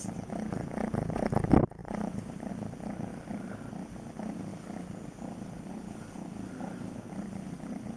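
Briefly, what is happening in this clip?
Kitten purring steadily while being rubbed in a towel.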